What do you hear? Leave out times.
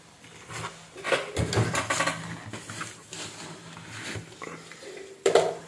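Plastic computer mouse buttons clicking several times in quick succession.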